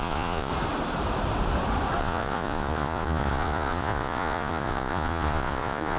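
Steady wash of shallow sea water and distant surf, with wind buffeting the microphone in a low, fluttering rumble.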